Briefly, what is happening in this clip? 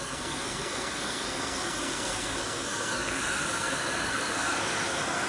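Medical helicopter's turbine engine and rotor running up on the ground for take-off. A high turbine whine rises in pitch while the overall rotor noise grows steadily louder.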